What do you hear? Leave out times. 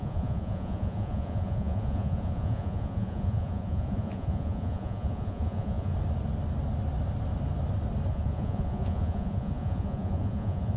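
Steady rumble of an SNG (Sprinter New Generation) electric train running on the line, heard from inside the driver's cab.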